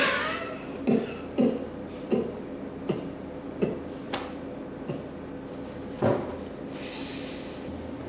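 A man's exaggerated crying: a loud wail at the start, then a string of short, broken sobs, about eight over six seconds.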